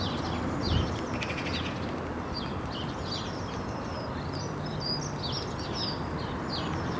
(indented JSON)
{
  "title": "Contención Island Day 65 outer north - Walking to the sounds of Contención Island Day 65 Wednesday March 10th",
  "date": "2021-03-10 09:17:00",
  "description": "The Poplars High Street Salters Road Elsdon Road Henry Street Hedley Terrace\nTucked into the laurel\nas the rain begins\nto the chat of sparrows\nOn the seventh floor\nworkmen shout\nas they hand down planks\nOn a far skyline\njackdaws dot and shuffle",
  "latitude": "55.01",
  "longitude": "-1.62",
  "altitude": "64",
  "timezone": "Europe/London"
}